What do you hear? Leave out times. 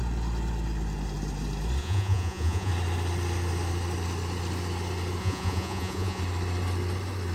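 A bulldozer's diesel engine running at work with a loud, low drone.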